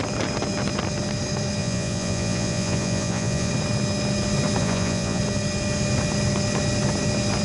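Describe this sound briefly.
Helicopter in flight heard from inside the cabin: the engine and rotor make a loud, steady noise with a low hum and a high whine.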